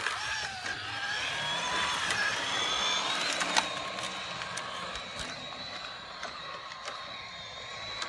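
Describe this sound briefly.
Radio-controlled car's small electric motor and gears whining as it drives, the pitch wavering up and down with speed, with scattered clicks.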